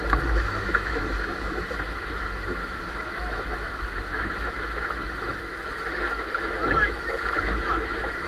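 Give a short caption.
Wind buffeting the microphone with a continuous low rumble, over water rushing and splashing along the hull of a sailboat heeled under sail, with a few brief sharper splashes or knocks.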